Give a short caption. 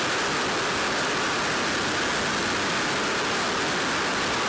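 Longboard's soft urethane wheels rolling on rough asphalt: a loud, steady road noise that holds unchanged throughout.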